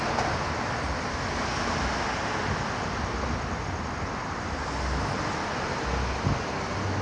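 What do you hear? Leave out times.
Steady road traffic noise, an even hiss of passing cars.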